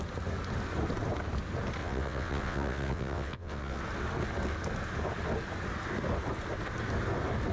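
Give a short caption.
Off-road jeep driving along a rough, stony dirt track: engine running steadily under tyre noise from the loose stones, with wind on the microphone at the open side window.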